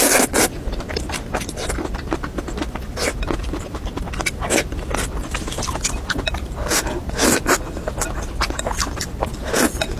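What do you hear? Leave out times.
Close-miked eating.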